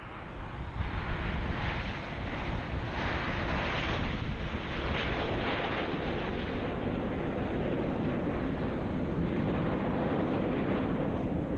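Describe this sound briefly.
Jet aircraft flying past in formation.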